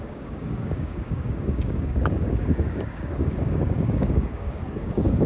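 Wind buffeting the microphone outdoors: an uneven low rumble that rises and falls in gusts, with a brief thump near the end.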